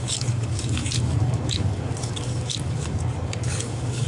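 Hand pruning shears snipping twigs and leaves: a series of sharp, irregularly spaced cuts with leaves rustling between them. A steady low hum runs underneath.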